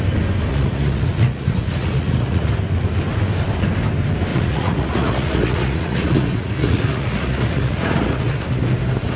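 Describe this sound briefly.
Freight cars of a passing freight train (covered hoppers, gondolas and boxcars) rolling by close up.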